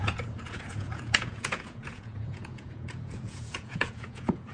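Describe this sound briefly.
Scattered light clicks and taps of hands working a flexible plastic sheet wrapped around a wooden block and held by metal hose clamps.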